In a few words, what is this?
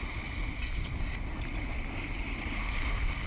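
wind noise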